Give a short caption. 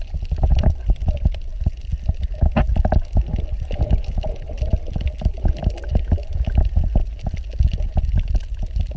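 Underwater sound picked up by a camera in its waterproof housing: a steady, muffled low rumble of moving water with frequent crackling clicks throughout.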